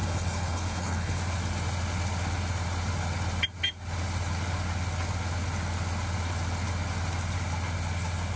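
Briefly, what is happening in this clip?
Diesel engines of farm tractors and a combine harvester idling steadily with a strong low hum.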